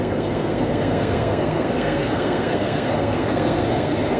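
Steady cabin drone of a de Havilland Canada Dash 8-300's Pratt & Whitney Canada PW123 turboprop engines as the aircraft taxis to its gate, heard from inside the cabin beside the wing.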